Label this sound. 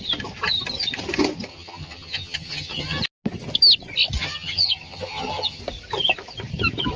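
chicken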